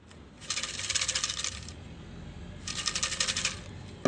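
Folded paper slips shaken in a glass jar, in two bursts of rapid rattling, each about a second long.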